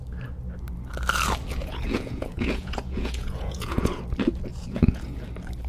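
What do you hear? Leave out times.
Close-miked mouth sounds of a person biting and chewing a cheeseburger and chicken nuggets: a dense run of small clicks.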